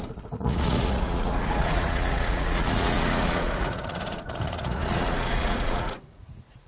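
Truck stereo playing loud bass through two 15-inch subwoofers, with a steady deep bass note under a harsh buzzing wash. It cuts off suddenly about six seconds in.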